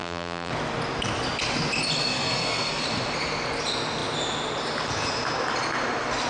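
Basketball sneakers squeaking in short high chirps on a hardwood court during full-court play, with a few sharp ball bounces about one and a half seconds in.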